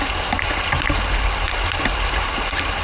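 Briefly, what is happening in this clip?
Shallow river rapids rushing over rocks, heard from close to the water: a steady rush with many irregular sharp splashes and plops.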